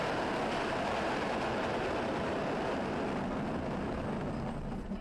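Loud continuous scraping and rumbling of a crashed vehicle sliding along the asphalt on its side. It stops about five seconds in.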